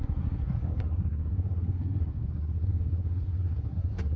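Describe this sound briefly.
Honda Africa Twin's parallel-twin engine running steadily while riding.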